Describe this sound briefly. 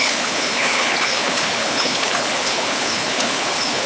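Steady rain falling on leaves, with single drops ticking sharply now and then.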